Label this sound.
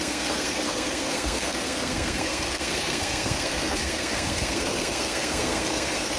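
waterfall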